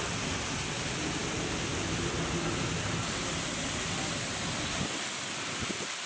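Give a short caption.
Steady sizzling on a hot flat street-food griddle (tawa) with chopped onion, tomato, sauce and spices on it.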